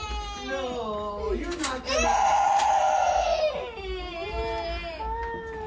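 A toddler's high-pitched, drawn-out cries, the loudest held for over a second about halfway through.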